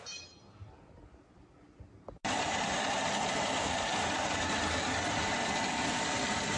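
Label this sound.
robot vacuum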